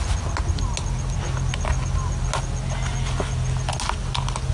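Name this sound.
plastic container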